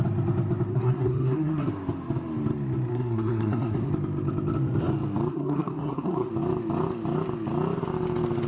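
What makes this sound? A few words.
snowmobile engine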